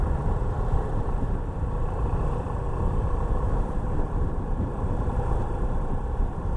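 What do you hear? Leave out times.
Wind rushing over the microphone and a Yamaha FZ25's single-cylinder engine running steadily while riding along at speed.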